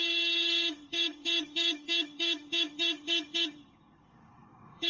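Car horn sounded to call stray dogs to food: one long blast of about a second, then a rapid string of short toots, about three a second. After a pause of about a second, the toots start again near the end.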